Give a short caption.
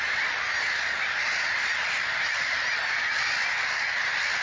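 A large flock of birds calling all at once, a dense unbroken chatter of many overlapping calls that holds steady throughout.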